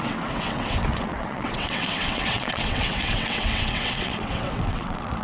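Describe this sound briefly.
Fly reel's clicker ratcheting in two short runs.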